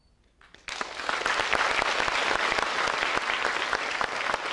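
Audience applauding: after a quiet first second, dense clapping from many hands starts suddenly and goes on steadily.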